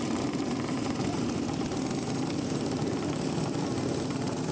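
Several racing kart engines running together, a steady mixed drone with no single clear pitch.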